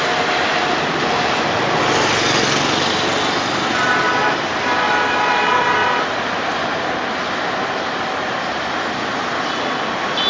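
Diesel-electric locomotive hauling a passenger train slowly past, engine running and coaches rolling over the rails. A horn sounds for about two seconds near the middle.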